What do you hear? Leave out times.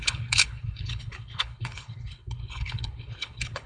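Irregular small clicks and scratchy ticks of fingers pulling thin Wi-Fi antenna cables out of their plastic routing clips inside an open laptop, over a faint low hum.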